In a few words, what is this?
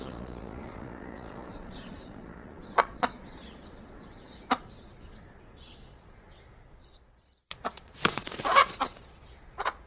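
rooster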